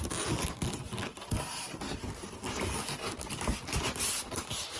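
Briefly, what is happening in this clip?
1-inch foam board being pushed by hand into a tight-fitting wooden bench frame, the foam rubbing against the wood in a dense run of scraping and crackling clicks.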